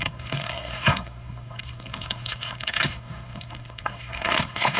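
Clear photopolymer stamps and their plastic carrier sheet being handled, a stamp pulled from the sheet: scattered small clicks and crinkles of plastic, busier and louder near the end, over a faint steady low hum.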